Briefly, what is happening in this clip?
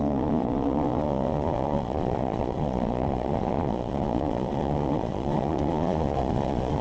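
Enduro dirt bike engine running and revving under load, its pitch rising and falling, heard muffled and boomy with wind buffeting the microphone.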